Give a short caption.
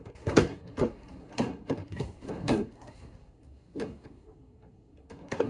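Sharp plastic clicks, snaps and knocks at irregular intervals, often several in quick succession, from the clip-on plastic front panels of a Sony VAIO VGC-RC320P desktop tower being worked off and on by hand.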